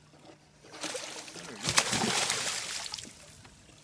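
A hooked pike thrashing at the water's surface. It gives a burst of splashing and sloshing that starts about a second in, peaks with one sharp splash near the middle and dies away after about two seconds.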